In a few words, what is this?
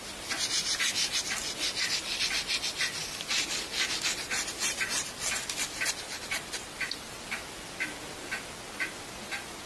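frying pan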